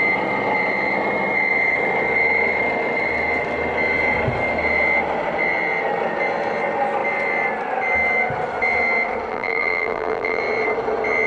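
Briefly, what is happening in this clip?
RC tipper truck's sound module playing a reversing beeper.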